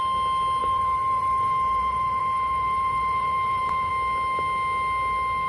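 NOAA Weather Radio 1050 Hz warning alarm tone through a Midland weather radio's speaker: one steady, unbroken tone signalling that a warning is about to be read, here a severe thunderstorm warning.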